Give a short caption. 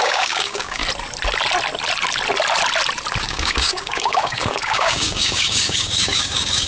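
Water splashing and trickling in uneven bursts.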